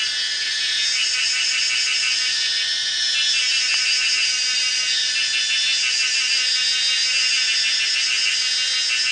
水上巷桃米里, Taiwan - Cicadas sound
early morning, Faced with bamboo, Cicadas sound
Zoom H2n Spatial audio
Puli Township, 水上巷, 14 July 2016